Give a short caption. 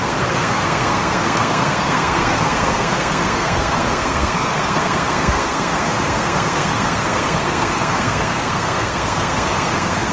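Steady rain falling on wet pavement and container roofs, an even hiss that holds throughout.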